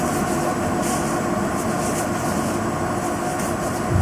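Steady faint background hiss with a few soft, brief rustles of loofah yarn being drawn through loops on a crochet hook.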